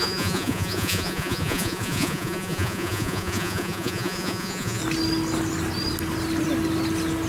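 Outdoor ambience with a bird calling over and over in short, high chirps that rise at the end, coming in small series. There are two sharp clicks, about a second in and about six seconds in, and a steady low hum that starts about five seconds in.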